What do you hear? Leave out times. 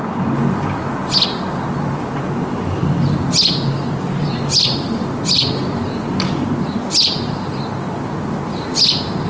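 A lone house sparrow chirping.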